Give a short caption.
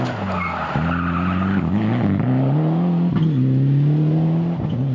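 Rally cars passing one after another at racing speed, among them an Audi Quattro, a Mitsubishi Lancer Evolution and an early BMW 3 Series. Each engine revs hard and rises and falls in pitch through gear changes and lifts, with tyres scrabbling and sliding on gravel and tarmac.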